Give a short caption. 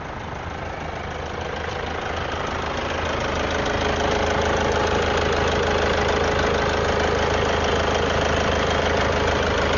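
A 2007 Hyundai Santa Fe CM's diesel engine idling with a steady clatter, louder as the engine bay is approached.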